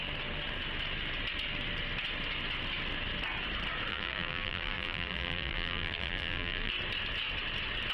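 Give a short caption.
Refrigerator and washing-machine shredder line running with a loud, steady mechanical din, as shredded metal scrap pours off the discharge conveyor onto a pile.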